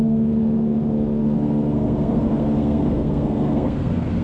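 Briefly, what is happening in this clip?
A semi-truck's diesel engine running steadily under way on the highway, a constant droning note with road and wind noise.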